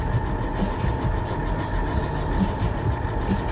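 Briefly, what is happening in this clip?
Radio-controlled car driving over asphalt, heard from a camera riding on it.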